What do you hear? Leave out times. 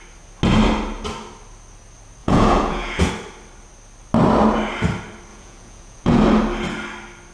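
Glock 78 field knife stabbed over and over into an interior house wall.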